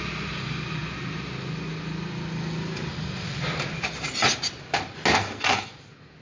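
A steady low hum, then three or four sharp metallic knocks close together about four to five and a half seconds in, from the welded sheet-steel hoe head being handled on a hard surface.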